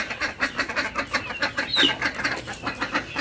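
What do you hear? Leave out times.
Ducks quacking in a fast, continuous chatter of short calls.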